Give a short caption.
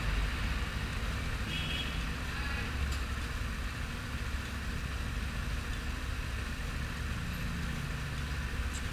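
Road vehicles passing by, several swells that rise and fade over a steady low rumble.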